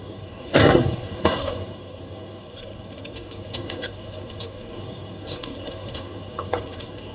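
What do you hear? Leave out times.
A large kitchen knife peeling the hard rind off a piece of butternut squash over a china plate: irregular small clicks and scrapes.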